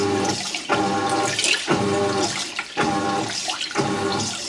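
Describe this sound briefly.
Haier top-load washing machine agitating an overloaded tub of towels.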